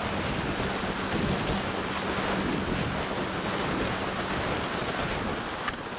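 Wind rushing over the onboard camera microphone of a SkyHunter FPV plane in low, fast flight, with the steady hum of its electric motor and propeller underneath. The hum stops about four seconds in, leaving only the wind noise.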